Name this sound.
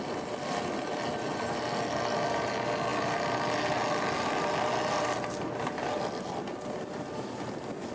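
ship engine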